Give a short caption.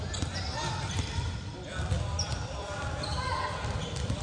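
Basketball game on a hardwood gym court: a ball dribbling, players' footwork and voices calling out, echoing in the large hall.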